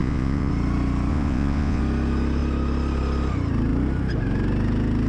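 Poulan riding lawn mower's engine running steadily under throttle, its pitch wobbling and dipping briefly about three and a half seconds in before settling back to a steady note.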